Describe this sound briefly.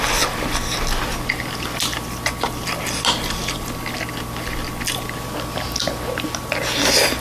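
Chewing of a mouthful of shrimp fried rice, with scattered sharp clicks and a few longer wet smacking noises.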